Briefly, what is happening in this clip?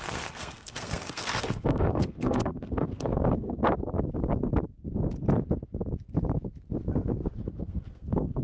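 Wind buffeting the microphone in irregular gusts, mixed with the rustle of clothing rubbing over it.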